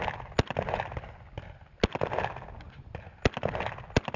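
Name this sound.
shotgun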